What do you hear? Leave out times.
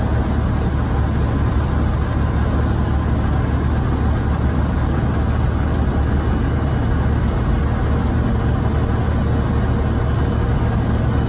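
Semi truck running, a steady low drone heard from inside the cab.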